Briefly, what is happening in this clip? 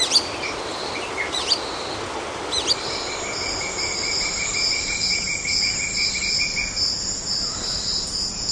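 Summer meadow ambience: birds chirping in short calls throughout over a soft steady background hiss.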